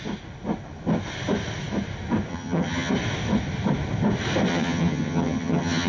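Steam tank locomotive working a train, its exhaust chuffing evenly at about two and a half beats a second over a hiss of steam. It grows louder after about a second and cuts off just before the end.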